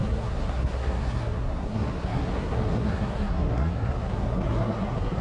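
Open-sided safari truck rolling slowly: a steady low engine and road rumble mixed with wind on the microphone.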